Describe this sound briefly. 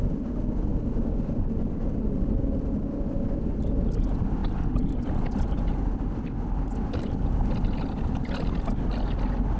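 Steady low rumble of a moving vehicle, with a faint hum that shifts in pitch now and then.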